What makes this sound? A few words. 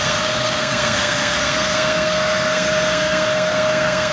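jet engine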